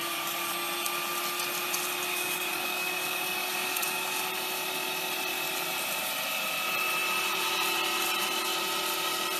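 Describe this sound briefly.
Bosch electric meat grinder running under load, its motor giving a steady whine as it grinds a soft object through the perforated plate.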